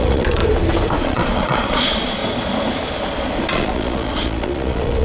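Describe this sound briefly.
A ladle stirring and scraping in a cooking pot and clinking against its rim as food is spooned into a bowl: several sharp clinks.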